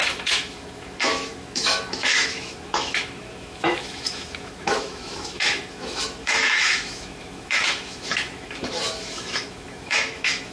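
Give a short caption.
Metal kitchen tongs clanking and scraping against a stainless steel mixing bowl while cooked spaghetti is lifted out.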